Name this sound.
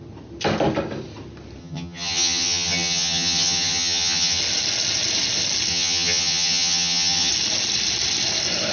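water tap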